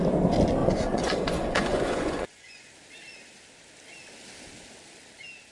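Skateboard wheels rolling on a hard floor with a couple of sharp clacks, cutting off suddenly about two and a half seconds in. After that only faint hiss with a few short, high chirps remains.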